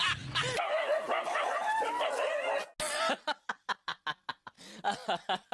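A dog whining and yelping with a wavering pitch. About two and a half seconds in, this gives way to a fast run of short, sharp cries, several a second.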